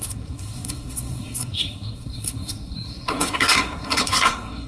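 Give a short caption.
Fingers handling fleshy succulent rosettes.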